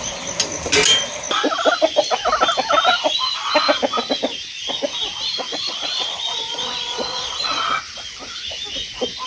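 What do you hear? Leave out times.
Knocks and clatter at an outdoor wood-burning stove's firebox.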